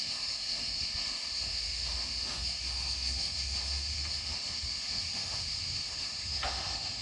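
Steady high-pitched insect chirring over a low wind rumble on a phone microphone, with one brief knock about seven seconds in; the sound cuts out abruptly just before the end.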